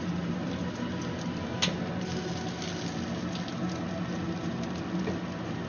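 Fresh-roasted char siu pork belly crackling and sizzling as it comes out of a countertop oven, over the oven's steady hum, with one sharp knock about two seconds in.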